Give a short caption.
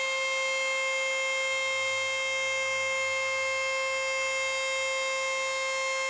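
ACA Screamer S-2 outdoor warning siren sounding its full-alert signal: one loud, steady held pitch with many overtones, neither rising nor falling.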